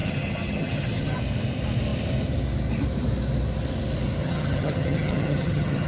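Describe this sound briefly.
Open-air ambience: a steady low rumble with faint, indistinct distant voices.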